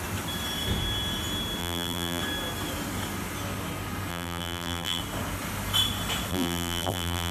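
Bottle-washing machine and its bottle conveyor running with a steady hum and a thin high squeal for about two seconds near the start, then several sharp clinks of glass bottles in the second half.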